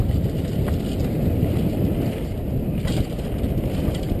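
Downhill mountain bike riding over loose, dusty dirt and rock: a steady low rumble of the tyres on the trail and wind on the helmet camera's microphone, with a few sharp clacks from the bike about a second and three seconds in.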